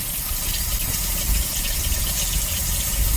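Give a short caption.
Tap water running steadily into a bathroom sink.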